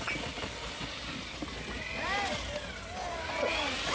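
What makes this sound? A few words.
car horn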